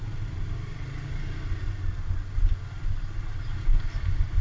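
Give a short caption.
Motorcycle engine running as it rides along a rough, potholed village lane.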